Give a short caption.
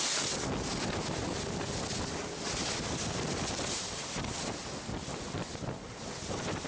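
Wind buffeting the microphone over the rush and splash of sea water along the hull of a moving boat.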